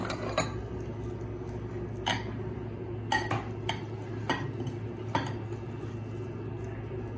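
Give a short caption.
Ceramic spoon clinking and scraping against a ceramic plate and bowl as fried rice is scooped out.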